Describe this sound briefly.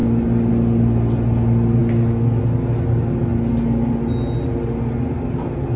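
Elevator car travelling upward.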